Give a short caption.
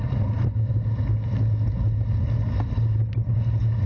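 Loud, steady low rumble of wind and road vibration on a bicycle handlebar-mounted GoPro Hero 2 while riding on wet city streets.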